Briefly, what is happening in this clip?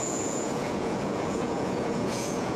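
Hershey electric train passenger car running along the track, heard from inside the carriage: a loud, steady rattle and rumble of the car and its wheels.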